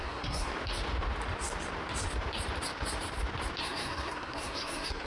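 Chalk writing on a chalkboard: a string of short, separate scratchy strokes as letters are written.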